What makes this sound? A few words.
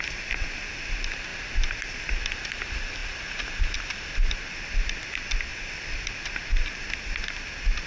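footsteps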